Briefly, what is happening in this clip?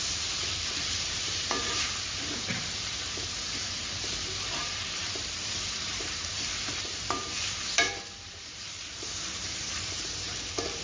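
Onions, tomatoes and sliced coconut sizzling in oil in an aluminium kadai while being stirred with a metal spatula, which clinks and scrapes against the pan now and then.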